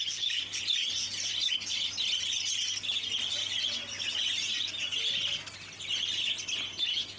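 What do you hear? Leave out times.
A flock of caged Gouldian finches calling, many high chirps and calls overlapping with no break.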